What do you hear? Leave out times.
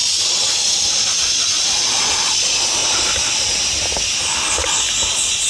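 Forest insects droning steadily at a high pitch.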